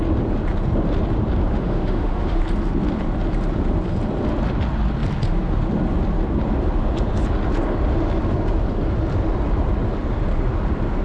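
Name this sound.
wind noise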